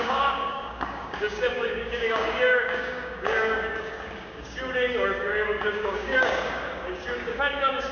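Hockey stick blade knocking a puck on the ice, about a dozen sharp clacks at an uneven pace during a stickhandling drill, with a person's voice-like pitched sound running underneath.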